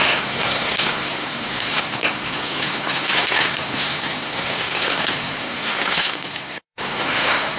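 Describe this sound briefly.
Stiff birch bark strips crackling and rustling as they are woven over and under each other by hand, with scattered sharp clicks.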